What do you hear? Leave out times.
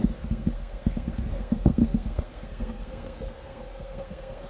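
Muffled underwater sound picked up through a submerged GoPro's waterproof housing.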